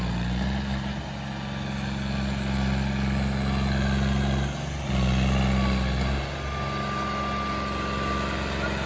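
Tractor engine running hard under load as the tractor drives on its rear wheels in a wheelie with its front end lifted. The note is steady, briefly drops away about halfway through, then comes back louder.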